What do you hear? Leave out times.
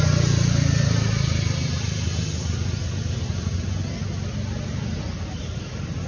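A motor vehicle passing at a distance.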